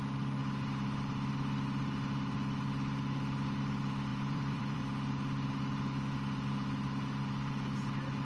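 A sailboat's auxiliary engine running steadily at constant speed, with a low, even hum that does not change.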